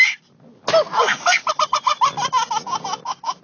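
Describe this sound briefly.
A baby laughing in loud, shrill, half-screaming fits: bouts of rapid laugh pulses, a couple of long high squeals held on one pitch, and short pauses between bouts.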